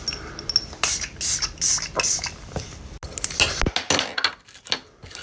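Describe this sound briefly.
Pump spray bottle of facial mist spritzed several times at the face.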